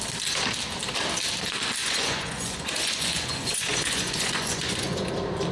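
A run of small clicks, clinks and rustles from objects being handled, irregular and with no pattern, tailing off toward the end.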